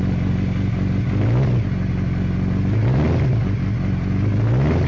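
2014 Suzuki Hayabusa's inline-four idling through a Two Brothers Racing slip-on exhaust, with three short throttle blips that raise the revs and fall back.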